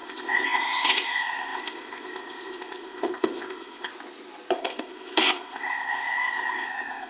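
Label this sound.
rooster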